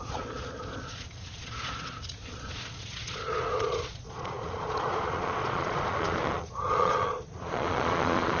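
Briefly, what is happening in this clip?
A person blowing long, steady breaths into a tinder bundle that holds a friction-fire ember, to coax it into flame. There are several blows with short breaks for breath between them, and the dry fibres rustle now and then.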